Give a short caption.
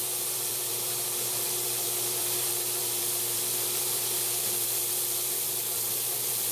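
A steady blast of compressed air hissing from a copper tube onto titanium stock spinning in a Grizzly G0602 CNC lathe at 1200 rpm, over the lathe's steady motor hum.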